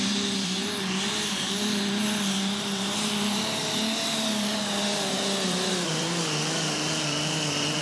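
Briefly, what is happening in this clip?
Turbocharged diesel engine of an Allis-Chalmers D21 pulling tractor running hard under load as it drags the weight-transfer sled.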